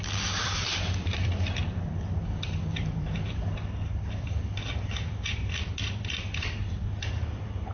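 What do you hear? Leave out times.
Light metal clicks and taps of the clutch retaining nut being threaded by hand onto an Aprilia SR50R scooter's clutch and torque driver.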